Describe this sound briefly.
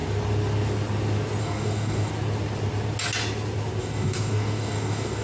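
Thick dal fry simmering in a kadai over a low gas flame.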